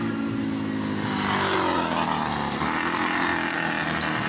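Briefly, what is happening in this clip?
Classic racing motorcycle engines running at race pace.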